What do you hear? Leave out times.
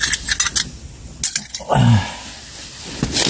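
Light clicks, rattles and rustles of fishing gear being handled.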